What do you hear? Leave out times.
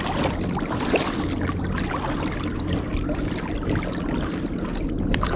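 Water lapping and trickling against a kayak hull, a steady wash with small scattered splashes and ticks.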